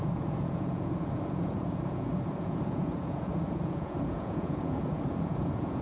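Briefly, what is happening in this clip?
Diesel engine of a Hokuto limited-express railcar running steadily under way, heard from inside the passenger cabin as a constant low drone with running rumble.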